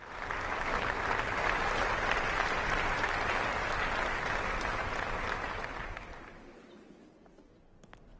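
Audience applauding: the clapping swells in at the start, holds steady, and dies away about six to seven seconds in, leaving a few faint clicks near the end.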